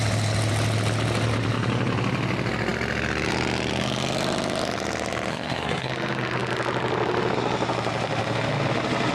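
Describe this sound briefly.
A car engine running as the car drives off and travels on the road.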